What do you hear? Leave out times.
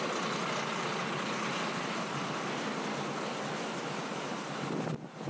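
Road traffic passing close by: the steady rush of engines and tyres from a double-decker tour bus and a London black cab alongside.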